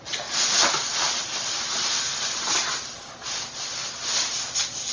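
Rustling and light handling noises, soft scrapes and clicks, of someone rummaging through packages and shopping.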